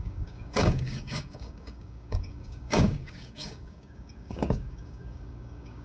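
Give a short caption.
Meat cleaver chopping duck pieces on a wooden board.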